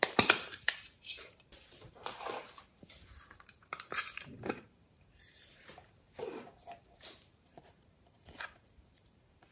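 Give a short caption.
Hard plastic toy cases being handled over a glass dish: irregular taps, clicks and scrapes, some sharp and loud, with short quiet gaps between them.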